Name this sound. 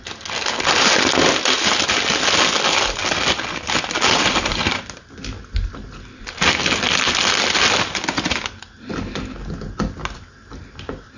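plastic packaging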